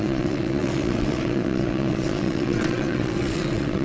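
Steady drone of an engine or motor running at constant speed, with a strong, unchanging hum.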